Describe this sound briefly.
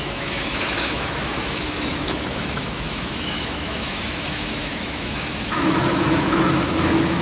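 Steady hiss-like din of running factory machinery.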